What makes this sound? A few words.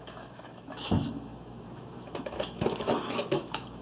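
plastic container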